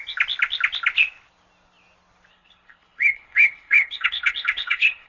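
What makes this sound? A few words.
bird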